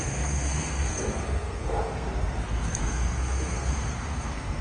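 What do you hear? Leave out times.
City street ambience: traffic noise with wind buffeting the microphone as a steady low rumble, and a few faint high squeaks and clicks.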